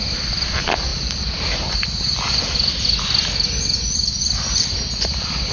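A cricket trilling steadily and high-pitched, with a few faint higher chirps in the middle. Footsteps and rustling through dry grass add a few short clicks and crackles.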